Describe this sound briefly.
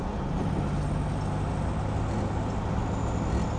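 Exhaust of a stock Isuzu KB300's 3.0-litre four-cylinder turbodiesel, recorded from under the pickup while driving.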